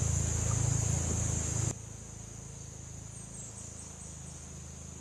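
Insects droning in a steady high pitch, with a low steady hum beneath. About two seconds in, both drop abruptly to a fainter level, and a few short high chirps follow.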